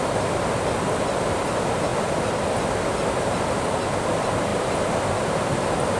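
Steady rush of flowing river water: an even, unbroken hiss.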